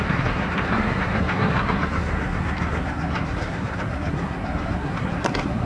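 Steady engine rumble of running construction machinery, with a fast, even ticking over it in the first couple of seconds.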